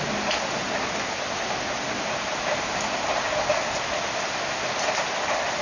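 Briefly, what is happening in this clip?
Heavy downpour falling on a flat roof and paving: a dense, steady hiss of raindrops splashing into standing water.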